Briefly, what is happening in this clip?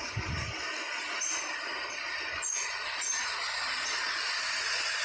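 Lego 9V electric train running on its track: a steady rolling whirr, with several short, sharp clicks at irregular intervals.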